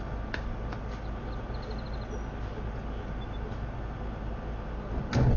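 A door shuts once with a loud thump about five seconds in, over a steady low rumble.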